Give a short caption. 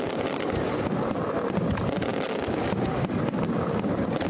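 Spanish display fireworks: a dense, unbroken barrage of aerial shells bursting, with many bangs and crackles running together without a pause.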